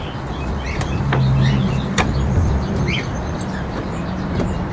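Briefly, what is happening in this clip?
Runs of rapid clicking and rattling, a steel pin set in a wooden block being worked against a slatted hardwood barbecue lid and its metal frame, with single clicks between the runs.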